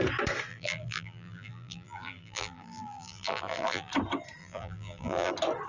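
Socket ratchet wrench with an extension clicking in short bursts while working a bolt in a diesel engine bay, with metal knocks and handling rattles. The loudest burst of clicks comes right at the start, and two more runs of clicking come in the second half.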